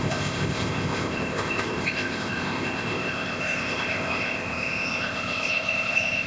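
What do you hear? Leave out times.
Double-stack container cars of a freight train rolling past, a steady rumble of wheels on rail.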